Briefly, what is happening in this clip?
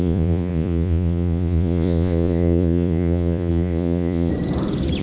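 Steady low rumble of an Airbus A340-300's four CFM56 jet engines passing high overhead. Songbirds chirp several times over it.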